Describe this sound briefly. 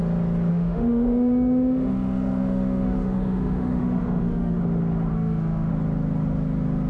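Modified 2006 Corvette Z06's 7.0-litre LS7 V8 heard from inside the cabin while driving.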